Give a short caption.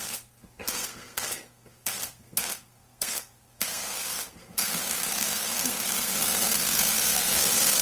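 Aerosol can of Silly String spraying in a quick series of about ten short hissing bursts.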